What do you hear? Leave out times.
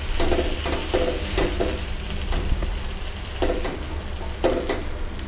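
Butter sizzling steadily on a hot iron tawa as a burger bun is pressed down into it to toast.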